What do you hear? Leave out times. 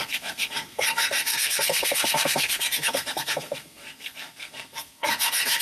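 Chalk pastel being scrubbed across paper in fast back-and-forth strokes while colouring in a large area. Two runs of strokes.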